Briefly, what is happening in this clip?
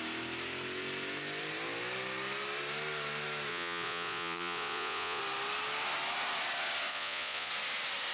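Competition pulling vehicle's engine running at full power during a pull, its pitch climbing and wavering as it works down the track.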